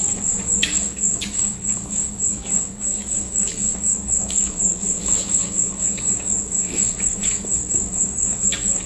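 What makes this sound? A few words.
cricket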